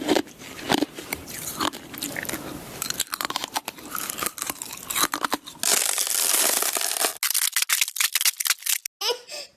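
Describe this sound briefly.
Ice cubes being crunched and chewed in two long runs of rapid crunches.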